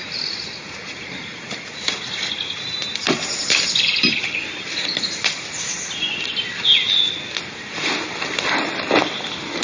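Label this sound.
axe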